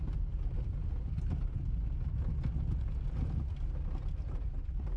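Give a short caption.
Lada Samara 1500's four-cylinder petrol engine pulling steadily at low speed over a rough dirt track, heard from inside the cabin as a constant low rumble. Scattered knocks and rattles come from the car jolting over the broken surface.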